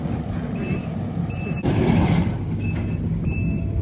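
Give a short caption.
Takeuchi compact track loader's diesel engine running, with its backup alarm beeping repeatedly as it reverses.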